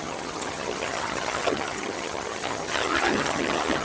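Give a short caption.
River water splashing and sloshing as a hippopotamus moves through it.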